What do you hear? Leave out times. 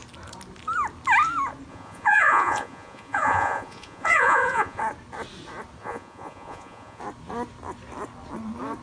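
One-week-old Labrador retriever puppies whimpering and squealing.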